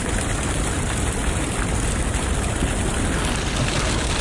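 Steady rushing background noise with a low rumble, even throughout, with no distinct events.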